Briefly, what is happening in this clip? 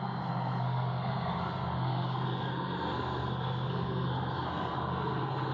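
Farm tractor's diesel engine running steadily under load as it pulls a field cultivator through tilled soil.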